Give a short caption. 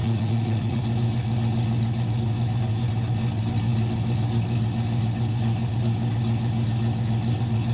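Ram 1500 pickup's V8 idling steadily just after a cold start, after sitting unstarted for about three weeks. The exhaust cutout is open, so the exhaust is loud and uncorked.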